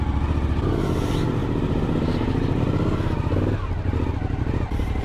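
Suzuki V-Strom 1050XT's V-twin engine running as the motorcycle pulls away at low speed, its note rising a little about a second in.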